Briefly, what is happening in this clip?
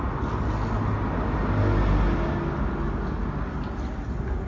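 Fingers scrubbing a shampoo-lathered scalp: steady soft rubbing and squishing of foam, over a low background rumble.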